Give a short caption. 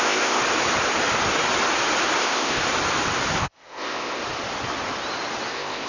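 Steady rush of falling water from a twin waterfall, two streams pouring down a rock face into one plunge pool.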